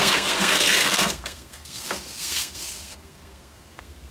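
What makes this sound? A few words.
packing paper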